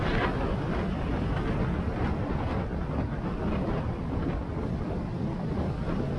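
Steady wind rushing over the microphone of a moving motorcycle, with the bike's road and running noise underneath.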